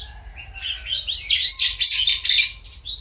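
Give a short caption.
Brown-eared bulbuls and other small songbirds calling: short chirps throughout, with several louder bursts of excited calling.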